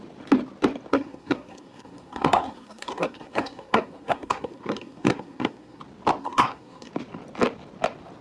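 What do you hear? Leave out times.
Dry Turkestan white clay being bitten and chewed.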